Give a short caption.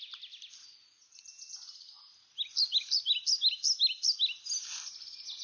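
A songbird singing.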